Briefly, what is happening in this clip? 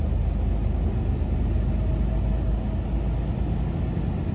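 Diesel truck driving.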